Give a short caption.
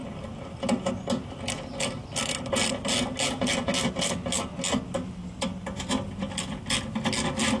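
Ratchet wrench clicking as the motor-mount bolts on a blower housing are turned. A few scattered metal knocks come first.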